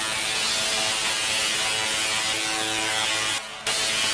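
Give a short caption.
3-million-volt Tesla coil firing: high-voltage arcs breaking down the air in a loud, continuous buzzing crackle.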